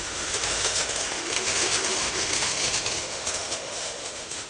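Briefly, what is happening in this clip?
Battery-powered toy trains running on plastic track.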